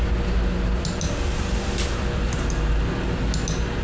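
Sharp clicks, about seven of them and mostly in quick pairs, over a steady low hum.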